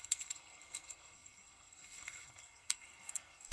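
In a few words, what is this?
firewood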